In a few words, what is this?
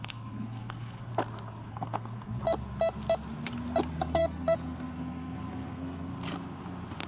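metal detector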